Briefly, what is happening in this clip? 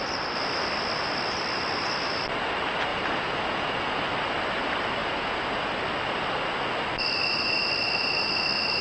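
Steady high-pitched chorus of crickets and other insects over the hiss of a trail camera's microphone, with a sharp click at each of three cuts between clips.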